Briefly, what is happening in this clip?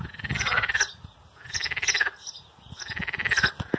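Dalmatian puppies squealing while they play-wrestle.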